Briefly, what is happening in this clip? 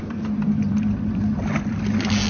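Boat's outboard motor idling steadily.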